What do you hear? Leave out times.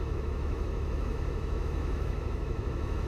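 Light single-engine propeller airplane's piston engine running at idle, with steady rushing airflow, through touchdown and the landing rollout.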